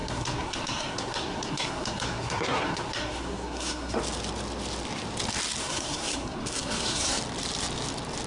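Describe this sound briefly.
Raw ground beef being packed into balls by gloved hands: a run of quick, sharp sticky clicks and squishes. Later comes the crinkling of a plastic sheet as the meatballs are laid into a lined tray.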